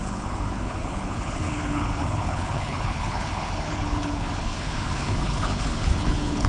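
Steady low rumble with an even hiss over it, and a few faint clicks near the end.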